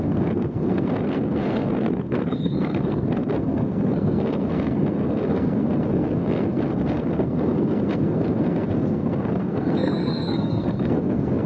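Wind buffeting the camera microphone: a steady, loud rumbling hiss, with a short high tone about nine and a half seconds in.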